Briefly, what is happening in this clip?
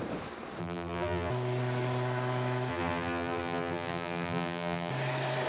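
Wind rushing over the microphone.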